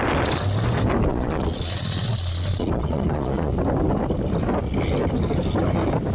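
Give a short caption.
Mud bog trucks' engines run hard at high throttle as a lifted Chevrolet K5 Blazer churns through the mud pit, with a steady engine note.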